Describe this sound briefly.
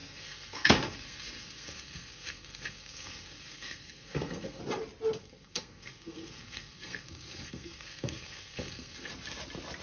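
Egg fried rice sizzling in a wok while a wooden spatula stirs and scrapes it, with frequent sharp knocks of the spatula against the pan.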